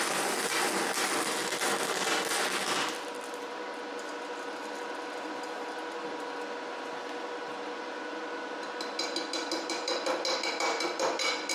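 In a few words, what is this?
welding arc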